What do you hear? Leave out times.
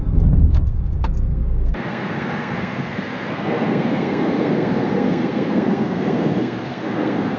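Clicks and rattles inside the Mercedes van's cab.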